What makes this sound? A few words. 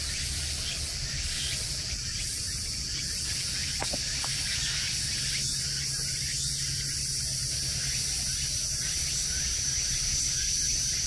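insects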